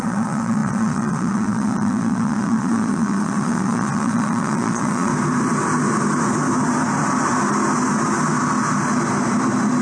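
Steady, loud roar of a jet engine and rushing air heard inside the cockpit of an F-16 fighter jet in flight.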